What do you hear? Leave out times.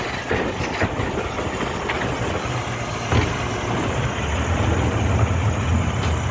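Rear-load garbage truck's diesel engine running as the truck drives off, its pitch rising and falling several times as it pulls away.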